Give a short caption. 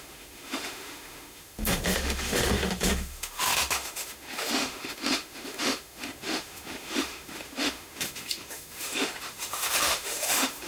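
Nugget ice being chewed close to a microphone.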